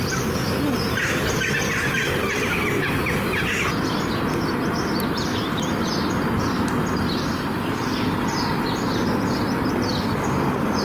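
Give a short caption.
Outdoor bird chorus over a steady low background rumble: many small birds chirp throughout, and waterfowl call among them.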